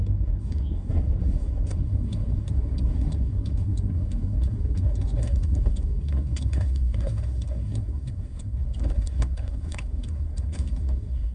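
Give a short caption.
Road noise inside a car driving slowly on a residential street: a steady low rumble of engine and tyres.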